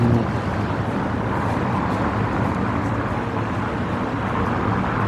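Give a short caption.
City street ambience: a steady wash of traffic noise with a continuous low engine hum.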